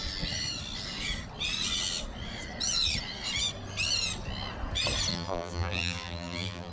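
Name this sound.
gull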